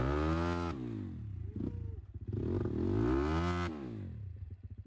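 Crossfire CX250R 250 cc single-cylinder dirt bike engine revved up twice, each rev rising and falling back, dropping to a slow, lumpy idle between the two and near the end, as it is worked over rocks.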